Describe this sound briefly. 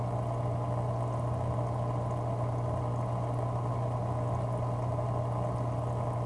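Aquarium pump running: a steady low hum with the sound of moving water over it.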